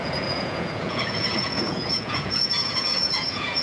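Steam-hauled freight train's wheels and brakes squealing in a high steady tone over the rumble of the rolling train as it brakes for a stop. The squeal grows stronger and picks up further tones about a second in.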